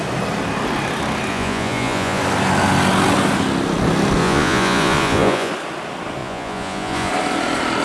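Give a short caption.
Distant jet engine noise from a Boeing 737-800 taxiing at low thrust: a continuous rumble with a faint low hum that swells and fades several times.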